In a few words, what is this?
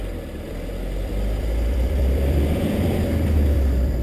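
car engine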